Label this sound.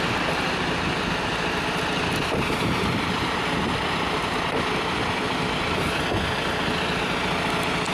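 vehicle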